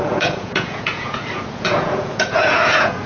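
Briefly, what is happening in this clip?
Metal spoon stirring yogurt in a china bowl: irregular clinks of the spoon against the bowl, mixed with short scraping strokes.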